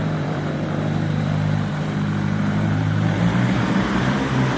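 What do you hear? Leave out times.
Twin propeller engines of a Diamond DA42 Twin Star running at low power while taxiing, growing louder as the aircraft comes close.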